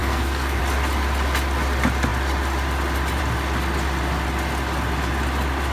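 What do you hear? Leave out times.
Miniature park train running steadily.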